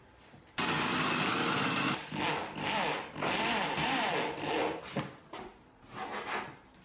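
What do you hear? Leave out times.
Cordless drill driving screws through a metal speaker mounting ring into the pot.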